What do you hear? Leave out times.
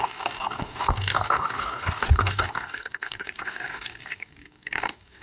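Liquor poured from a bottle into glass tumblers in several separate pours.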